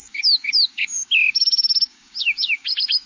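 Small songbirds chirping and singing: a quick series of short whistled notes, some rising and some falling, with a fast trill about halfway through.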